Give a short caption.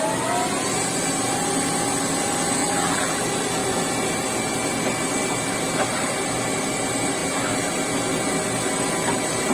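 Nakamura-Tome TMC-15 CNC turning center running.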